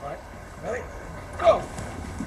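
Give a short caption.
English cocker spaniel barking and yelping in excitement, several separate calls.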